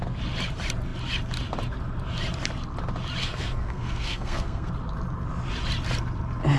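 Spinning reel being cranked while jigging, its handle turns and line giving short scraping whirs at roughly two or three strokes a second, over a steady low rumble.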